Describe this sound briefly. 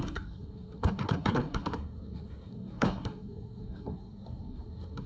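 A cardboard hair-dye box being handled and opened on a tabletop: irregular taps, knocks and cardboard rustles, with a few louder thumps as it is set down or pressed against the table.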